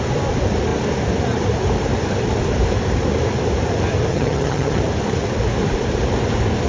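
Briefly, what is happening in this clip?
Steady rushing of river water pouring over a small waterfall into a pool.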